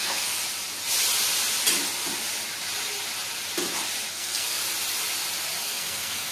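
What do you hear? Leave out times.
Mushrooms sizzling steadily in a hot wok.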